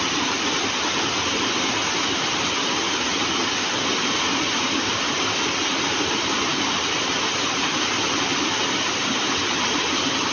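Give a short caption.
Small waterfall pouring between boulders into a river pool, a steady rushing of water.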